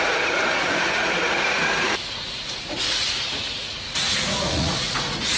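Cordless stick vacuum running over a hardwood floor, a steady rushing hiss with a faint motor whine. The sound changes abruptly a few times where short takes are cut together.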